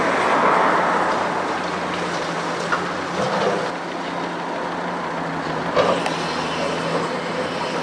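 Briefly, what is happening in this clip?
Caterpillar 345C L demolition excavator running steadily while its hydraulic crusher breaks up a reinforced concrete silo wall.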